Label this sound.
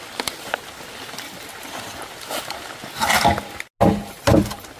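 wood chopping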